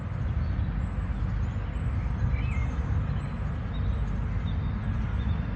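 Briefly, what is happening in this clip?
Outdoor background: a steady low rumble.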